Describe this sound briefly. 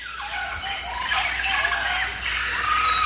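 Many birds chirping and calling over one another, with a steady low rumble underneath.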